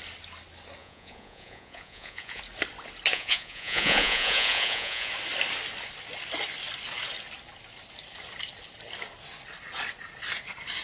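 Water splashing in a hot tub as a small dog thrashes in it and a man jumps in after it, with the loudest splash about three and a half seconds in; a dog whimpers.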